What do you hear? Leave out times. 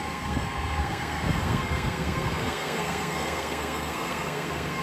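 Class 802 bi-mode train pulling out of the station on its underfloor diesel engines.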